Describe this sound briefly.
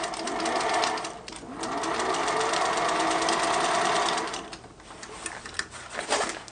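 Singer sewing machine stitching in runs.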